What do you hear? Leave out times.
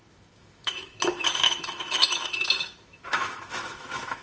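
Handfuls of crisp fried scallion crackers (kripik daun bawang) dropped into a glass jar: dry crunchy rattling with the jar ringing, in about ten separate bursts.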